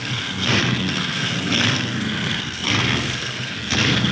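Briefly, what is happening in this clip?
Heavy machinery running.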